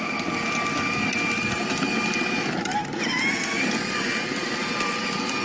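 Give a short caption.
Electric motor and gears of a child's battery-powered ride-on toy quad whining steadily.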